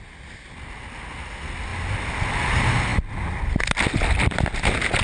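Sea water rushing past a boat's bow in rough sea, swelling louder as the bow meets a large wave, then spray and water splashing hard over the bow and onto the camera from about three and a half seconds in.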